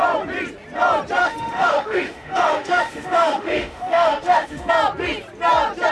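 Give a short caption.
A crowd of protesters chanting in unison.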